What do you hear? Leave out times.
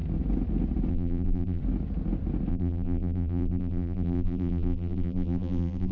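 Steady low rumble of a car driving slowly through town streets, engine and tyre noise heard from inside the cabin.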